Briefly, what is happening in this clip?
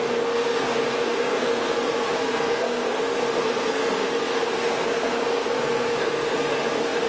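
1959 RCA Model H SSB T-3 shortwave transmitter running after power-up, its cooling blowers making a big, steady noise: a loud even whir with a constant droning tone in it.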